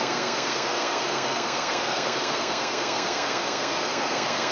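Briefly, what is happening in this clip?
Steady rushing background noise, like a fan or ventilation running.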